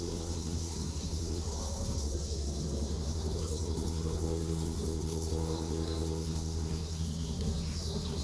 Grass Lake Sanctuary - Insects Near the Pond
A magical spot, as the pathway opens up the scenery to the expansive pond area. Just before you get there, stop and listen to all of the insects singing.
WLD, Phonography, Grass Lake Sanctuary